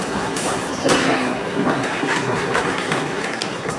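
Scattered knocks and clicks over a busy room background, the sharpest knock about a second in.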